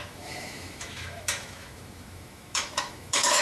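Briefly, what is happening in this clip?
Metal clinks and scrapes as bolts are fitted by hand into the countersunk holes of a steel table-saw fence guide rail, in several short clusters.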